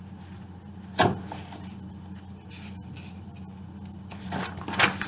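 Paper picture book being handled and its pages turned: one sharp knock about a second in, then a quick series of paper rustles near the end. A faint steady low hum runs underneath.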